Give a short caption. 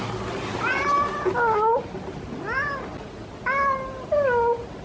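Domestic tabby cat meowing repeatedly.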